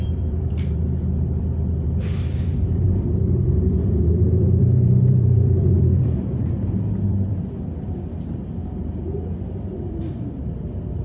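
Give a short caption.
Interior of a New Flyer XN40 natural-gas city bus on the move: a steady low engine drone with scattered rattles and clicks, and three short hisses of air typical of the air brakes.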